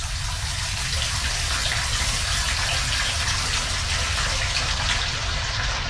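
Bathtub faucet running, water pouring steadily from the spout into the tub, over a steady low rumble. The water sound grows duller near the end.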